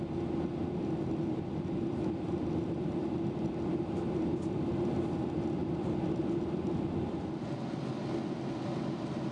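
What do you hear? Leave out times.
Steady cabin drone of a Boeing 737 airliner in flight: jet engine and airflow noise with a strong low hum.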